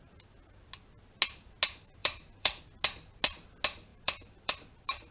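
Steady, evenly spaced hammer taps, about two and a half a second, starting about one and a half seconds in after a couple of faint ones, each sharp with a brief ring. They drive the gudgeon pin through a piston on the VW CT air-cooled engine until its circlip groove shows.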